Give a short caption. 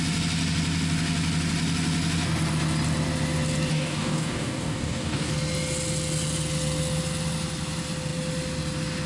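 John Deere 8320R tractor's six-cylinder diesel running steadily under load while pulling a planter.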